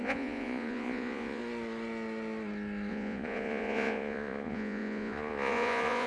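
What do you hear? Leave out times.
BMW S1000RR inline-four engine pulling hard on a twisty road, its pitch climbing and falling repeatedly with several abrupt jumps as on gear changes, over wind and tyre noise.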